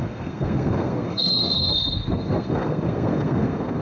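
Referee's pea whistle, one short blast about one and a half seconds in, signalling that the free kick may be taken. Wind buffets the microphone throughout.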